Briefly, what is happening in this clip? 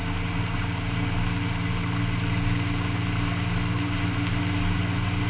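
Boat engine running steadily at speed, a low hum, with water rushing and spraying along the hull.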